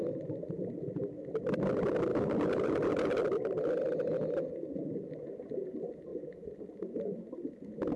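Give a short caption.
Muffled underwater sound picked up by a camera over a reef.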